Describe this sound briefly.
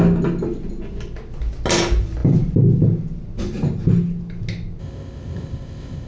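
Plastic parts of a Xerox 106 compatible toner cartridge being handled and set down on a wooden workbench: scattered clicks, knocks and light rattles, with a few louder knocks.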